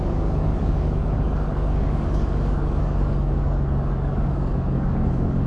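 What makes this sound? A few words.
car exhaust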